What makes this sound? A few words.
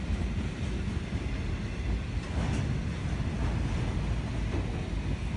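freight train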